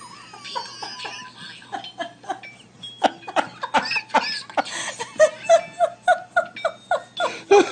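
A person laughing in a run of short, rhythmic bursts that grow louder near the end.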